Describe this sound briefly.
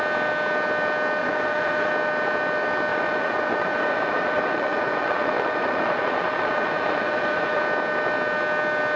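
Skywalker V6 FPV plane's 910kv brushless electric motor and propeller running at steady cruise throttle, a steady whine at constant pitch over rushing air, picked up by the camera on board the plane.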